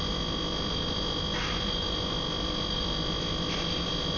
Inside the Kaunas Botanical Garden's greenhouse. Some air/water pump working.
Kauno apskritis, Lietuva